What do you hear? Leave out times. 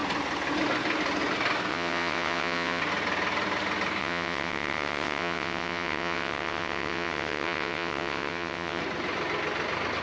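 Solis 50 compact tractor's diesel engine running steadily, its pitch rising and falling several times as it revs up and settles back.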